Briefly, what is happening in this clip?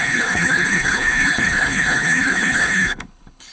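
Fishing reel drag buzzing as a hooked king salmon pulls line off.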